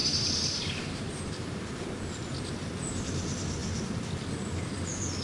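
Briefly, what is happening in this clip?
Small songbirds calling faintly: a string of short, very high, thin chirps.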